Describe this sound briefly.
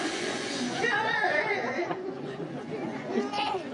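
Actors' voices speaking lines in a stage play.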